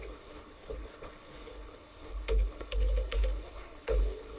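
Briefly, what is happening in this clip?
Typing on a computer keyboard.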